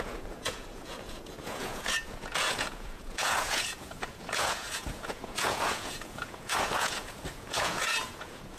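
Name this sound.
snow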